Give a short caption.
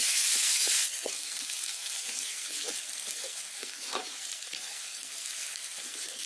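Chopped onion, garlic, ginger and green chillies sizzling in hot oil in a metal kadai, with scattered scraping clicks of a wooden spatula stirring them.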